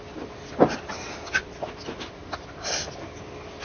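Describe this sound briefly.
A child slurping yakisoba noodles off chopsticks.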